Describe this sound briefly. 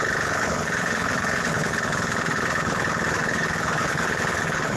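Small GENERAL engine running steadily, driving a Sanchin SC30 three-piston power-sprayer pump by belt.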